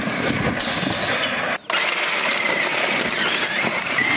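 Battery-powered Power Wheels Grave Digger ride-on monster truck driving on concrete, its electric motors and plastic gearboxes grinding with a ratcheting sound, while the cardboard boxes it pushes scrape and tumble. There is a brief gap in the sound just before two seconds in.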